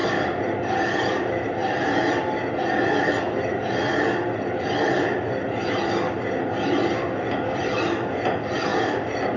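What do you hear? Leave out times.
Flat hand file rasping back and forth against a metal workpiece spinning in a bench-top lathe, smoothing the freshly turned surface, in evenly repeated strokes over the lathe motor's steady hum.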